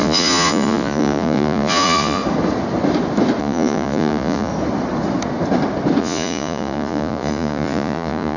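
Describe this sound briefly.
Class 455 electric multiple unit's wheels squealing high on the rails in several bouts, over the low rumble of the train running.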